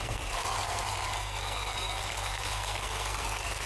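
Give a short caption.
A large concert audience applauding and cheering, with calls rising above the clapping.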